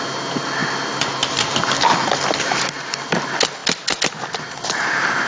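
Paintball marker firing four quick, sharp shots in a burst, about three seconds in. Before and after come scattered small clicks and crunches of movement through leaf litter, and puffs of heavy breathing on the microphone.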